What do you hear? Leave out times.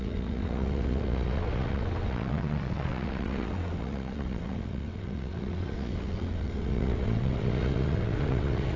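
Motorcycle engine running while riding.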